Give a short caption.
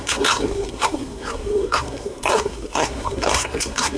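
Close-up eating sounds: a person chewing mouthfuls of rice and side dishes eaten by hand, a run of short mouth clicks and crunches.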